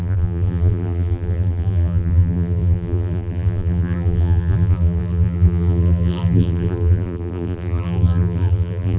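A steady low engine hum with a faint murmur of voices in the background.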